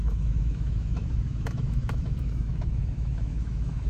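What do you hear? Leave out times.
A vehicle engine runs with a steady low hum while driving slowly, heard from inside the cab.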